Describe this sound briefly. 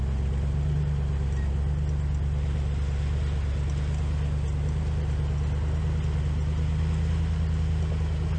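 Four-wheel-drive vehicle's engine running steadily at low revs, its note stepping up or down a few times.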